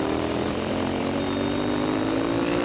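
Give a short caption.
KTM 990 SMT's 75-degree V-twin through a LeoVince exhaust, pulling steadily up through the revs under acceleration.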